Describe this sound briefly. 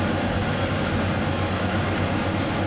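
A machine running steadily: an even whir over a constant low hum, unchanging throughout.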